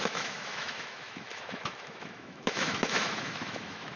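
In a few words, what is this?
fireworks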